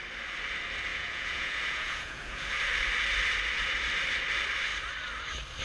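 Snowboard sliding and carving over firm, chopped-up snow: a steady scraping hiss that grows louder about two and a half seconds in, over a low rumble of wind on the microphone.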